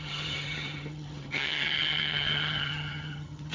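A man breathes in softly, then lets out a long sigh that fades away over about two seconds.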